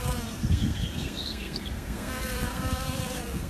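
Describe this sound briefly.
Honeybee buzzing in flight.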